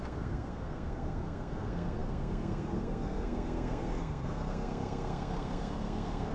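Motorcycle engine running under way, half-buried in heavy wind rush on the riding camera's microphone. The engine pitch dips briefly around the middle and then rises again.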